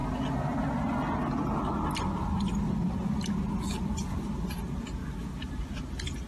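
A person chewing and biting fast food, with mouth noises and a few sharp clicks, over a steady low hum.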